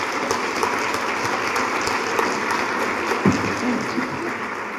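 Audience applauding: many hands clapping in a steady patter that dies away near the end.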